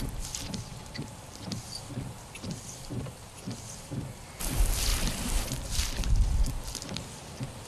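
Michelin silicone windshield wiper blade sweeping across a wet windshield with quite a bit of squeaking; the noise gets louder about halfway through.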